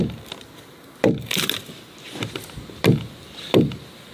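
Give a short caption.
Broad-bladed axe chopping into a peeled log while cutting a notch.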